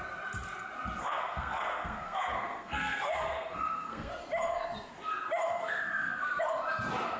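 Dog barking and yipping repeatedly, about once a second, in short high-pitched calls while it waits in a sit-stay at the agility start line.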